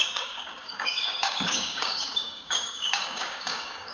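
Table tennis balls clicking off bats and tables: a rapid, irregular series of sharp light knocks, with short high squeaks among them.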